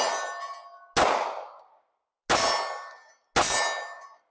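Ruger SP101 9mm revolver firing four shots about a second apart. A steady ringing lingers after each shot as it dies away. A faint click near the end is the hammer falling on a spent case, which shows the five-shot cylinder is empty.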